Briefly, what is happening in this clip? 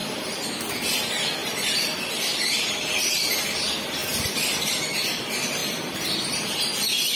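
A flock of Fischer's lovebirds chirping and chattering, many high calls overlapping.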